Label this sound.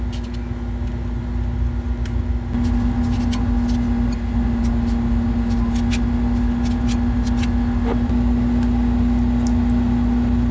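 electric fan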